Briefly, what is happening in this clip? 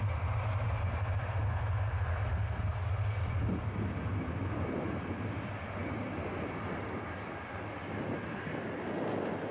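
Turbofan engines of a rear-engined Fokker twin-jet airliner running at high power as it rolls down the runway away from the listener.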